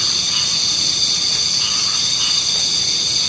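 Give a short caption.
Steady, high-pitched chorus of crickets and other night insects.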